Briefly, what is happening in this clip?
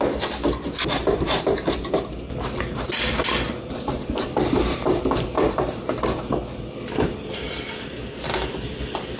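Screwdriver turning screws into the plastic casing of a mini split indoor head unit: a scatter of small irregular clicks and creaks.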